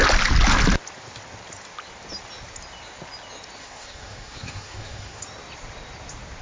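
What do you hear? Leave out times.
Water sloshing and splashing against a fishing raft as it moves across choppy lake water, with a heavy low rumble of wind on the microphone.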